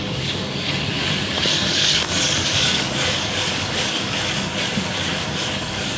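Steady city street noise: traffic hum with a constant hiss, swelling slightly about one and a half seconds in.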